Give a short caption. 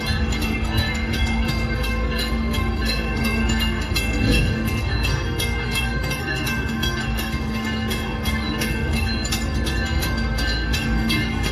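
Railroad grade-crossing warning bell ringing with even, repeating strokes, over the low rumble and drone of a freight train at the crossing.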